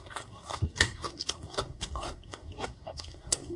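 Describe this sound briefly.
Close-up chewing and crunching of a spicy shrimp salad of raw and blanched shrimp with crisp vegetables: a steady run of small, irregular crunches.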